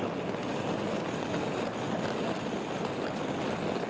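Steady city street noise, mostly passing vehicle traffic.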